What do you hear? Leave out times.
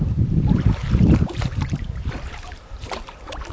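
Inflatable boat being rowed across marsh water: irregular oar splashes and knocks.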